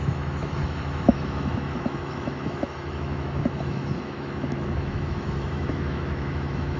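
An engine running steadily with a low hum, with a couple of short clicks, about half a second in and near the end.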